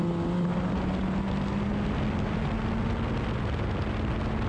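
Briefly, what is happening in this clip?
Crossle 32F Formula Ford's 1600 cc Ford Kent four-cylinder engine at racing speed, heard onboard under heavy wind rush in the open cockpit.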